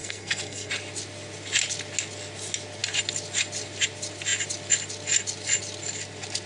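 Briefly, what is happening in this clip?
Small metal clicks and clinks of a brake caliper rewind tool being fitted by hand to a rear brake caliper: the piston adapter and threaded shaft knocking against the caliper and piston as they are lined up and done up hand tight. The clicks come irregularly.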